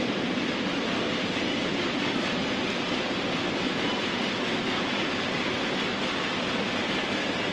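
Shopping trolley rolling steadily over a concrete warehouse floor, its wheels rumbling and rattling without a break.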